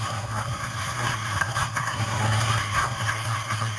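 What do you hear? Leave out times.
Steady rush of wind and water on board a sailboat under way, with a constant low hum.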